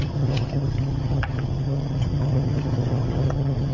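Steady low mechanical hum of running lab equipment, with a few faint clicks from a plastic screw cap being twisted off a bottle.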